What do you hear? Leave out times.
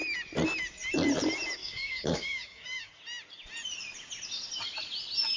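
Domestic pigs grunting and squealing, with small birds chirping high above them.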